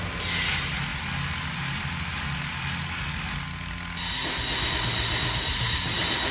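A low mechanical rumble and hum with two short hisses, then a louder steady hiss with a high whine from about four seconds in.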